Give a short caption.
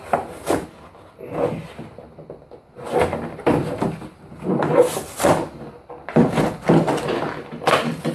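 Clear plastic blister packaging and cardboard backing of a boxed action figure being handled and pulled apart: irregular rustles and scrapes, some sharper than others.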